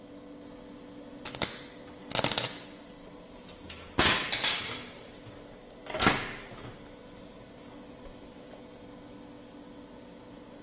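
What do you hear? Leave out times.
Gasless flux-core MIG welding with a Nagano MIG 130 set to minimum 1 and wire speed 4. After a few short knocks over a steady hum.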